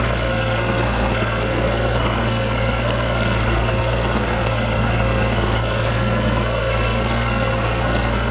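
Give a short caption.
Ditch Witch RT40 ride-on trencher running steadily while it digs a trench, its engine under constant load as the digging chain cuts and the spoil auger throws dirt aside.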